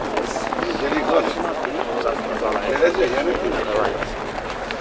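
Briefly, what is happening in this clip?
Spectators' voices talking and calling out across an open field.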